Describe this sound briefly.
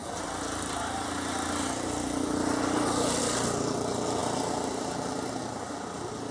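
Cessna 208B Grand Caravan's single PT6A turboprop engine running at takeoff power during the takeoff run and lift-off.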